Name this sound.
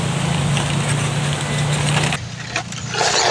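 RC car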